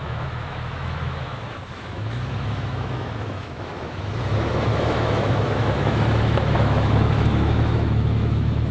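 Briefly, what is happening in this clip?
Toyota FJ Cruiser's 4.0-litre V6 engine running while driving, its pitch rising and falling with the throttle, over a steady rush of tyre and road noise.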